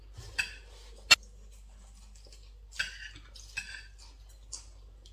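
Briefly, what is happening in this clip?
Cutlery clinking and scraping on dinner plates as several people eat, with chewing between.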